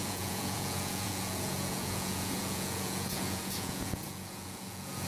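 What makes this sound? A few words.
printing press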